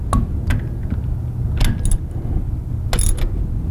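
Ratchet wrench clicking in a few short, separate bursts as the bolts on a Fisher EZR regulator's bonnet are drawn down, over a faint steady low hum.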